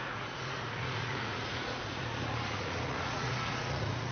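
A vehicle running with a steady low hum over general outdoor noise.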